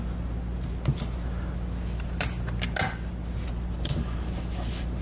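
Paper pattern pieces being handled and taped down: a handful of short, sharp paper-and-tape crinkles and taps, over a faint steady hum.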